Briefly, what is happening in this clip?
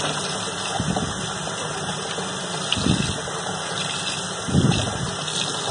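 Kitchen faucet running steadily into a stainless steel sink.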